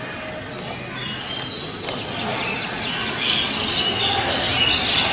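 Birds chirping in quick runs of short high notes, growing louder about halfway through, over steady outdoor background noise.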